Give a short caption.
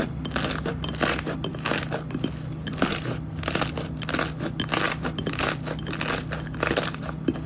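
Pink iceberg slime pressed and kneaded by hand: its dried crust crackles and crunches in a run of sharp snaps.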